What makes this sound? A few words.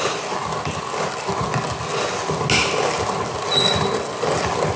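meat grinder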